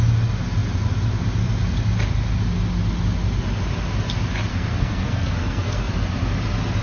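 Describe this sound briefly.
1996 Chevrolet Impala SS's 5.7-litre LT1 V8 idling: a steady low exhaust rumble that swells and eases a little, with a few faint clicks over it.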